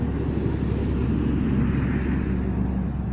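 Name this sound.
vehicle engine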